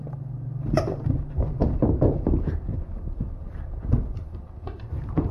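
A Shiba Inu moving about and trotting with a plush squeaker toy in its mouth: an irregular run of light taps and clicks from its paws and the toy.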